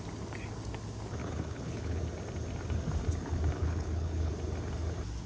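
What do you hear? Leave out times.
A steady low mechanical hum with a rumbling haze beneath it and a few small clicks.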